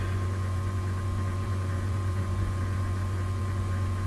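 Steady low hum with an even hiss and a faint thin steady tone above it: background noise of the recording, no speech.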